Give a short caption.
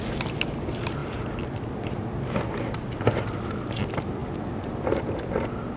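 Insects calling in a steady high-pitched drone, with scattered small clicks and taps over it.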